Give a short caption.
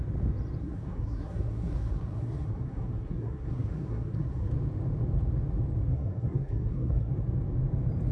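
Car driving on city streets, heard from inside the cabin: a steady low rumble of road and engine noise.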